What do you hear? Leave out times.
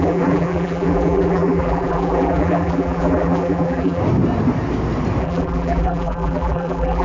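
Electric commuter train running at about 80 km/h, heard from inside the carriage: a steady rumble of wheels on rail and running gear.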